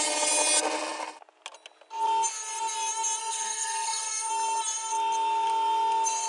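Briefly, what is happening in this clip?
Wooden strips clattering as they are handled on a workbench.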